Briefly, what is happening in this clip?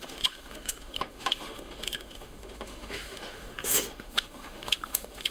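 Steamed lobster shell cracking and crunching as it is broken apart by hand, with close-miked chewing and biting; irregular sharp crackles and snaps keep coming, over a steady low hum.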